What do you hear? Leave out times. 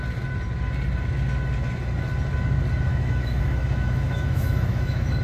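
Diesel commuter train locomotive running.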